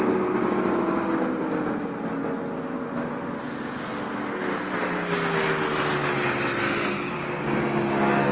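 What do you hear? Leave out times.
Motorcycle engines revving hard as the bikes ride past, pitch rising and falling through the gears.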